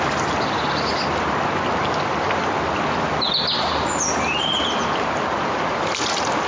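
Steady rush of shallow river water flowing. About halfway through, a few short high bird chirps, and a single sharp click shortly before the end.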